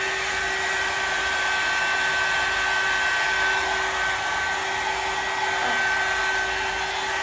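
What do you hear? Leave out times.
Hot-air curl brush dryer running steadily: a high motor whine over the rush of blowing air.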